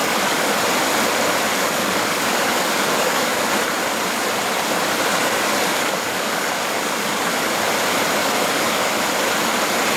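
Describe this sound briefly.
A fast-flowing stream rushing over rocks: a steady, loud rush of water.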